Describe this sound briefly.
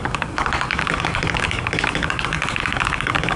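Fast continuous typing on a KBD67 Lite mechanical keyboard with lavender switches lubed with Krytox 205g0 and fitted with switch films, and PBT keycaps.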